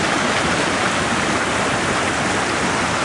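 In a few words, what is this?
fountain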